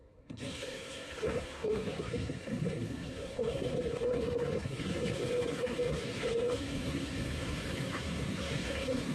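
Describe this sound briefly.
Steady rush of running water, like a tap left running.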